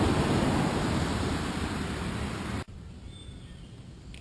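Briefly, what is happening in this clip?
Steady rushing wind noise on the trail camera's microphone.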